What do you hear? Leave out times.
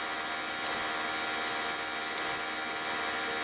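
Woodworking machinery running steadily with a constant, many-toned drone, with a few faint clicks over it.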